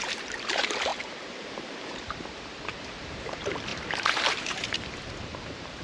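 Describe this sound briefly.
Hooked brook trout thrashing at the creek's surface as it is reeled in and netted: a few short bursts of splashing.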